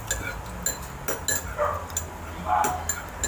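Cutlery clinking against plates and dishes at the table: a scattered series of sharp, light clicks, each with a brief high ring.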